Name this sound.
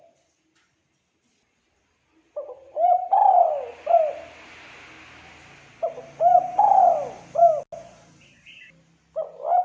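dove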